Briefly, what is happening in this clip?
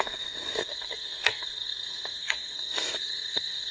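Crickets chirring steadily at night while a bolt-action rifle is handled and its bolt worked: three sharp metallic clicks.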